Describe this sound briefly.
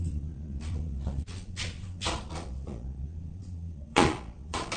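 Masking tape being pulled off the roll in a series of short rasping tears, about eight in all.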